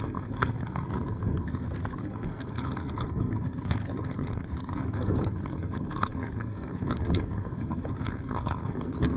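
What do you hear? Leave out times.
Dishwasher wash cycle heard from inside the tub: water jets from the spray arms spraying and splashing over the dishes, a steady rush with a constant patter of droplets striking close by.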